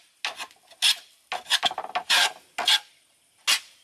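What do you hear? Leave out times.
A hand tool scraping along wood in back-and-forth strokes.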